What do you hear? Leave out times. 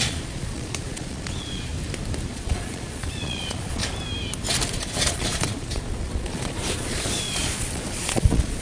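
Small wood campfire crackling and popping.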